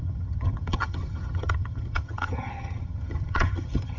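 Plastic trim clips on a Chevy Volt's shifter surround snapping into place as the trim is pressed down by hand. There are a few sharp clicks, the loudest about three and a half seconds in, amid light handling rustle over a low steady hum.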